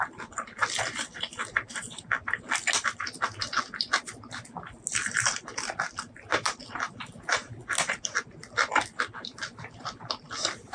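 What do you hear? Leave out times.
Close-miked chewing and crunching of a spicy Thai rice noodle salad with raw long beans and fresh herbs: a dense, irregular run of wet mouth clicks and crisp crunches, with no talking.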